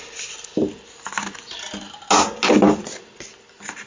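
Thick cardstock being handled and fitted into a corner-rounder punch: rustling and small taps, with a louder cluster of sharp knocks about two and a half seconds in.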